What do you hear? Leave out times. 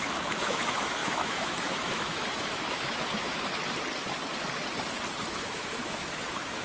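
Small forest stream running over rocks.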